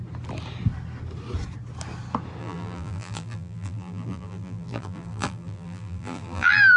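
Scissors cutting into a cardboard toy box: scratchy rasping with a few sharp, scattered clicks of the blades. A child's short voiced sound comes right at the start, and a louder, higher one with a bending pitch comes near the end.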